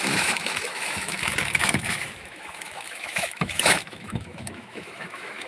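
Wind and sea noise on a small open boat, with a few short knocks and rustles as fish and a plastic bag are shifted in a plastic cooler box.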